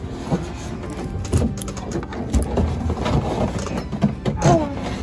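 Light, irregular clicking and rattling of a chainsaw bar and chain being handled and turned over; a child's voice briefly about four and a half seconds in.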